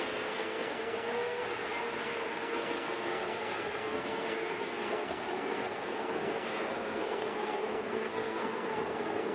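A field of winged micro sprint cars racing together on a dirt oval, their engines making a steady, loud, high-revving drone.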